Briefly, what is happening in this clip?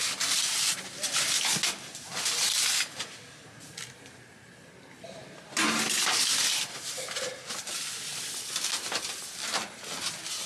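Irregular clatter of objects being handled: a string of knocks, clinks and scrapes.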